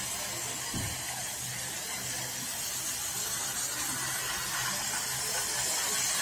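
Toy train running on plastic track some way off, a steady hiss with a faint low hum that grows louder near the end as the train draws closer. A single low thump about half a second in.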